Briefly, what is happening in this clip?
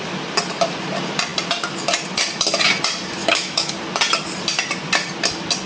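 Metal spoon clinking and scraping against a plastic measuring jug and a stainless steel mixing bowl as thin liquid is poured and scraped into cake batter.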